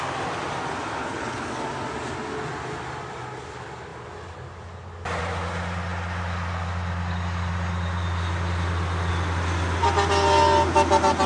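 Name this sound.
truck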